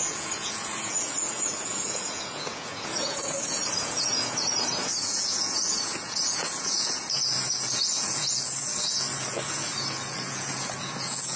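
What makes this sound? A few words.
insects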